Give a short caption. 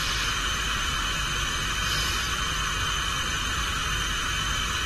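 Steady background hiss with a low electrical hum and a few faint high whines, unchanging throughout.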